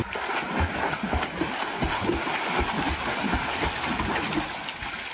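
A person swimming in a shallow pool, kicking and stroking so the water splashes continuously.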